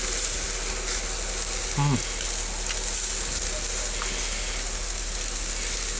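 Shashlik sizzling over charcoal in a mangal: a steady hiss with faint crackles. A short "mm" from the man chewing comes about two seconds in.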